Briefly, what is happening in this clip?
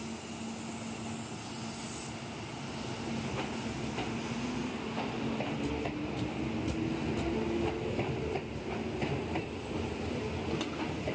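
Kintetsu Aozora II electric train standing at the platform with a steady electrical hum.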